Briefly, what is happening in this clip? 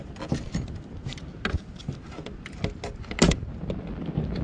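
Scattered clicks and knocks of a plastic above-ground pool skimmer being shifted and lined up against the steel pool wall.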